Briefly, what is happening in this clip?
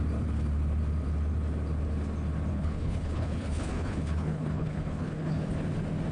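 2002 Blue Bird CS bus's Cummins ISC diesel engine running under way, heard from inside the cabin, its low hum stepping to a different pitch a few times as the Allison automatic transmission shifts.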